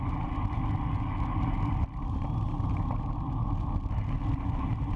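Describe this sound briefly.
Steady wind rush and road rumble on a bike-mounted camera's microphone as the road bike rides at speed, with occasional sharp clicks.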